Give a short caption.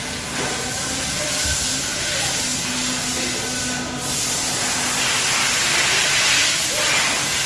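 Steady hissing background noise with a faint low hum underneath.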